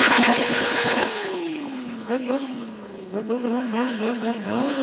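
Sport motorcycle engine held at high revs with the rear tyre spinning and hissing in a smoky burnout; about a second in the revs drop and the hiss stops. The engine then winds back up in a quick run of throttle blips, about four a second, and rises again near the end.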